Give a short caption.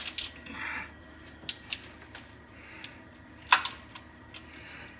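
Scattered small metallic clicks and taps of a screwdriver and hose clamp being worked into place on an engine coolant hose.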